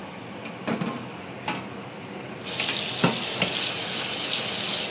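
A few light metal clinks as a metal colander is set in a stainless steel sink. About two and a half seconds in, the kitchen tap is turned on and water runs steadily into the sink, with a couple of knocks under the stream.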